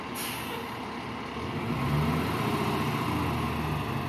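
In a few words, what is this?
fire engine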